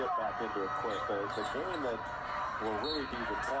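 A TV play-by-play commentator's voice from a college basketball broadcast, quieter than the host's voice around it, over a basketball being dribbled on a hardwood court.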